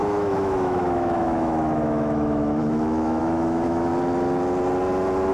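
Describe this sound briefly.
Aprilia Tuono V4 Factory's V4 engine and exhaust heard close to the silencer while riding.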